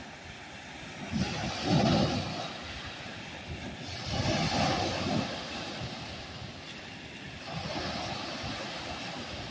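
Small lake waves breaking and washing up a sandy shore, swelling and fading three times.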